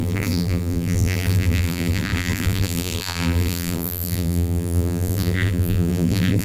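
Cats chewing dry kibble: faint, scattered small crunches, with one louder sharp click about halfway through.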